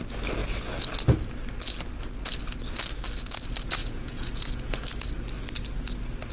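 Small metal pin-back buttons clicking and clinking against each other as they are handled and set down. A quick run of light clicks starts about a second in, with a soft knock just before it.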